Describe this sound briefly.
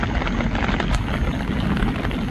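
Steady rain falling: a constant hiss dotted with the taps of many individual drops.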